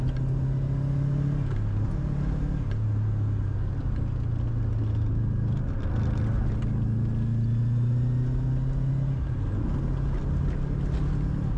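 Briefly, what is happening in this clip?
Subaru Impreza GC8 GT's turbocharged flat-four engine heard from inside the cabin under hard driving, its revs climbing and dropping back again and again through gear changes.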